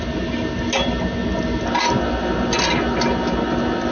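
A few sharp metallic clicks and taps, about one a second, as a wrench works the nut of an old exhaust muffler clamp.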